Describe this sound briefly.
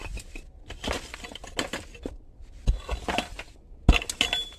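A pickaxe digging in stony soil: irregular knocks and clinks as the blade strikes and scrapes stones and earth.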